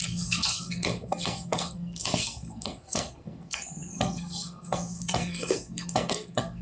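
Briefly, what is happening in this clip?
Close-up eating sounds: chewing and mouth smacks with many irregular small clicks as bare fingers work rice and tinola on a plastic plate. A low steady hum sits underneath.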